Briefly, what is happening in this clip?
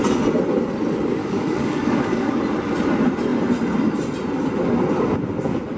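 Passenger train coaches rolling past at close range over freshly relaid rail on concrete sleepers: a steady rumble of wheels on rail with scattered clicks.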